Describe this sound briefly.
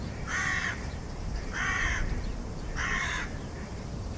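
Crows cawing.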